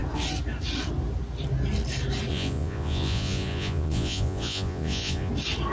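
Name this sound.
safety razor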